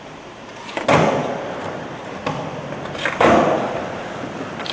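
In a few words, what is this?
skateboard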